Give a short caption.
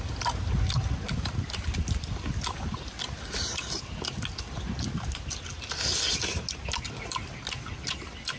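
Wet chewing, lip-smacking and tearing of roast duck meat eaten by hand by two people: irregular sharp clicks and smacks.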